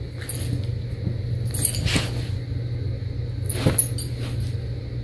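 A dog and a kitten moving about on blankets: soft rustling with a few brief scuffles, about one and a half seconds in and again about three and a half seconds in, over a steady low hum.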